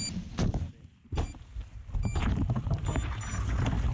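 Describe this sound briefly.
Loud rumbling handling noise and knocks on a crashed FPV drone's onboard camera microphone as the camera is jostled in the brush, with short high beeps several times.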